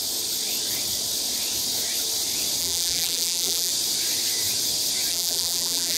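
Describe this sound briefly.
Late-summer insect chorus.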